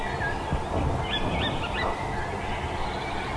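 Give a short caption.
Birds chirping: many short, high calls with falling pitch, over a steady background noise.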